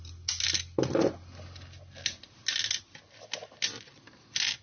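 Metal crimping pliers and small parts clicking and clacking on a wooden workbench while spade connectors are crimped onto wires: a run of sharp metallic clicks, the heaviest clack about a second in.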